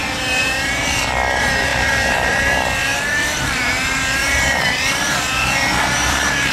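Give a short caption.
The KME engine of a radio-controlled model helicopter running in flight, a high, buzzing engine note whose pitch keeps wavering up and down as the helicopter manoeuvres.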